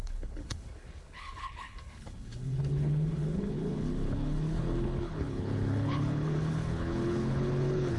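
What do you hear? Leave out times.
2016 GMC Sierra 1500 pickup's engine under full-throttle drag-strip acceleration, heard from inside the cab.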